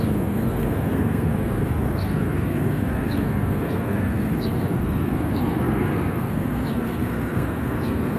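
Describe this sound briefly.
Airbus A320 jet engines heard from a distance as the airliner touches down and rolls out on the runway: a steady rumble.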